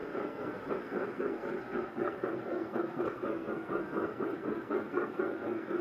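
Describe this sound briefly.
Lionel O-gauge model of a Rio Grande 4-6-6-4 Challenger steam locomotive running under load with a coal train. Its sound system gives a steady, rapid chuff over the running noise of the locomotive and cars on the three-rail track.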